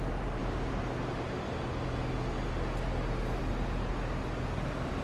klein holland - Gleiss Fünf
Zoom H6 XY 90° mic.
4 april 2018, 13h32
Nordrhein-Westfalen, Deutschland, 4 April, ~14:00